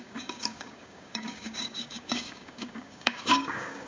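Rolled paper insert being shaken and pulled out of an upturned single-wall 18/8 stainless steel Klean Kanteen Classic flask. Scattered light taps and clinks against the steel, with a louder knock and a brief ring about three and a half seconds in.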